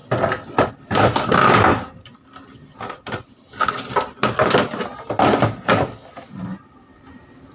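Irregular plastic knocks, clunks and rattles as the opened top casing of a two-tub washing machine is handled around its spin-dryer door switch, the loudest about one and a half seconds in.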